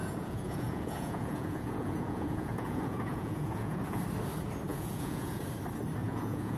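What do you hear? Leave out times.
CSX freight train's double-stack well cars rolling past close by: a loud, steady rumble and clatter of steel wheels on the rails, with occasional clicks as the wheels cross rail joints.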